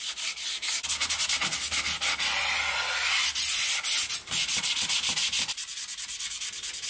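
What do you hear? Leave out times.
An aerosol spray can hissing in a rapid run of short bursts.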